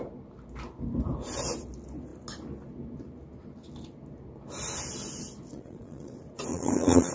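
Pancit canton noodles slurped off a fork in several hissy slurps, two of them about a second long in the second half, after a couple of clicks of the fork against the bowl near the start.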